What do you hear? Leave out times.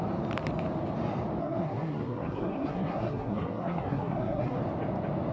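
Steady rumble of a moving commuter train heard from inside the carriage, with wheels running on the rails.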